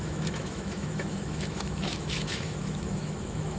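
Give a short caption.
Crickets chirring in one steady high-pitched note, over a low steady hum. Small scattered clicks and taps from handling a fishing rod and hook on a concrete edge.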